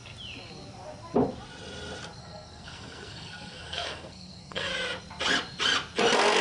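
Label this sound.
drill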